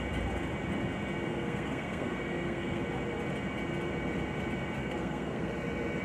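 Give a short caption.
Bombardier airport people-mover tram running along its guideway, heard from inside the front cab.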